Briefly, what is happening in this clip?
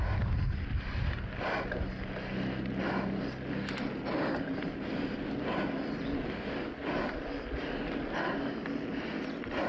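Bicycle ridden uphill.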